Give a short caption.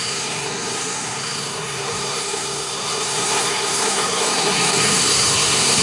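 Radio-controlled model helicopter in flight.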